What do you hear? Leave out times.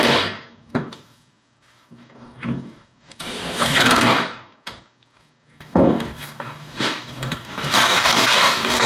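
Cordless Milwaukee driver running in several short bursts, driving screws into a wooden cleat, with quiet gaps between bursts.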